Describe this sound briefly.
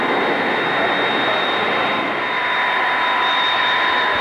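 McDonnell Douglas DC-10 jet engines running at low taxi power: a steady rushing noise with a high whine held at a few fixed pitches.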